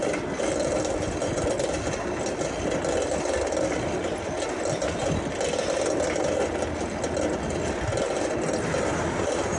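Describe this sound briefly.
A bicycle being ridden, its tyres and frame rattling steadily.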